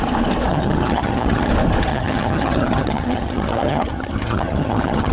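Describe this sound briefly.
Mountain bike ridden fast over a dirt singletrack: tyres rolling over dirt and leaves, with the bike rattling and knocking over bumps and wind on the microphone.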